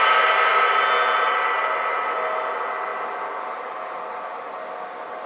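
A meditation bell ringing out, its ring of several steady overlapping tones fading slowly away, closing the meditation session.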